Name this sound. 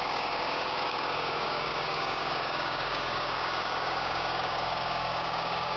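engine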